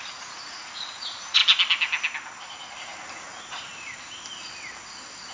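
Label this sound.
bee-eater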